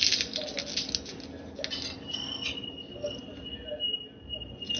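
A metal spoon scraping and clicking lightly against a ceramic bowl as tempering is spooned onto chutney. The soft clicks come mostly in the first second and are sparse after that.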